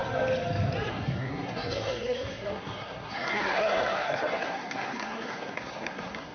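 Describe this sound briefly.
Basketball game in a school gymnasium: a basketball bouncing on the hardwood floor among the players' and spectators' voices, echoing in the large hall.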